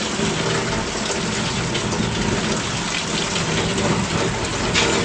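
Tap water running steadily into a stainless-steel sink, with a few light knocks of a knife on a wooden chopping board.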